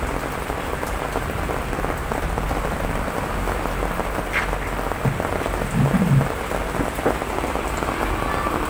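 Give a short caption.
Heavy typhoon rain falling steadily on a wet concrete floor, with a few brief knocks and splashes from laundry being handled in plastic basins.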